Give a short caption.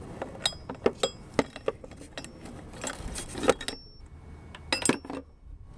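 3/8-inch-drive flex-head ratchet with a 14 mm socket clicking in quick runs as it turns bolts on an engine bracket, mixed with sharp metal clinks of the socket and tools. The bursts come several times with short pauses between.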